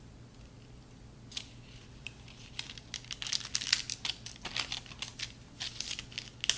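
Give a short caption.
A chef's knife pressed down through a slab of brownies sitting on parchment paper, the paper and crust crinkling and scraping under each cut.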